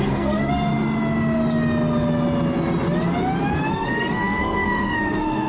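Fire engine siren wailing, heard from inside the truck's cab. The pitch rises about half a second in, sinks slowly, climbs again to a higher peak in the middle and slowly falls away, over the steady hum of the truck's engine.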